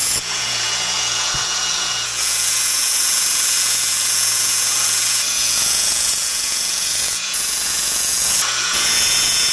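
Small benchtop belt sander running, its motor humming steadily, while a steel arrowhead is pressed against the sanding belt to grind its edges: a harsh grinding hiss that changes in strength several times as the piece is lifted and repositioned.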